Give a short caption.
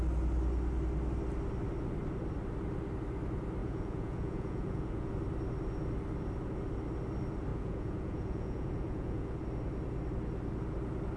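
Steady hum and rumble of a ferry's engines and on-board machinery, heard on the open upper deck.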